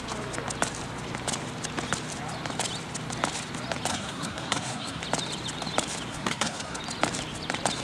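Tennis shoes stepping and scuffing quickly on a hard court during a side-to-side crossover footwork drill: a rapid, irregular run of sharp taps, several a second.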